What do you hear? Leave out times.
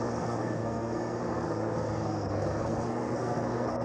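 A string trimmer's engine running at working speed, its pitch easing off and revving back up several times as the line cuts grass along a path edge.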